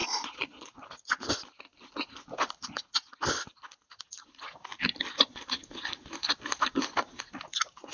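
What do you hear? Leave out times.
Close-miked eating: a person chewing and slurping spicy noodles off a wooden spoon, a dense, irregular run of wet smacks and clicks with a few short pauses.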